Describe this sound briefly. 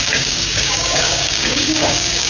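Chopped onions frying in oil on a black iron tawa, stirred and scraped with a metal spatula, with small scrapes and ticks over a steady hiss.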